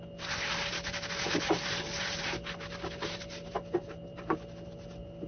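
Scouring pad scrubbing the rusty plate of an electric hot plate with a baking soda paste: a steady rasping rub starting about half a second in and lasting some two seconds, then a few lighter scrapes and small knocks.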